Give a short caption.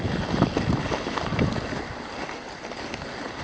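Wind buffeting a chest-mounted camera's microphone, mixed with the rumble and rattle of a mountain bike rolling fast over a rough forest trail. The noise drops away sharply for a moment a few times.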